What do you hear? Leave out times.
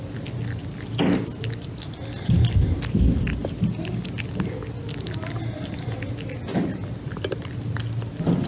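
A cat chewing wet pâté cat food from a stainless steel bowl: faint, wet chewing and mouth sounds.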